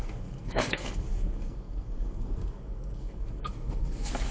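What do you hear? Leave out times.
Car driving, heard from inside the cabin.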